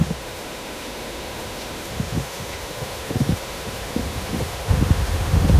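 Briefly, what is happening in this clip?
Heavy rain falling steadily in a thunderstorm.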